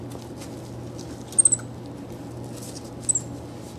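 White-faced capuchin monkey giving short, very high-pitched squeaks: a quick run of three about one and a half seconds in, and two more near the end.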